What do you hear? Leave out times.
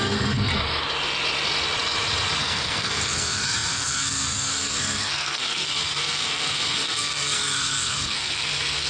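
Handheld angle grinder cutting through an aluminium floor panel, running steadily.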